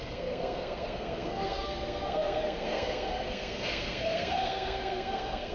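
Indoor ice rink ambience: a steady, echoing rumble with faint, distant voices of players calling out at the far end of the ice.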